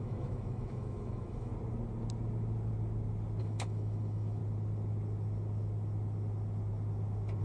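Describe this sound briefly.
Steady low drone of a semi truck's engine and road noise heard inside the cab at highway speed.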